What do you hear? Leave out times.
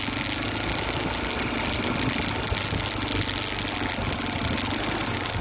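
Off-road motorcycle engine running steadily at low speed while being ridden along a rough dirt trail.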